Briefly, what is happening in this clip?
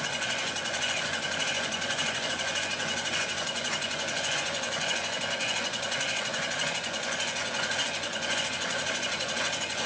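Film projector running: a steady, fast mechanical clatter of the film being pulled through the gate, unchanging throughout.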